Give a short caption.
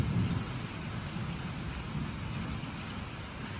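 A long roll of thunder over steady rain.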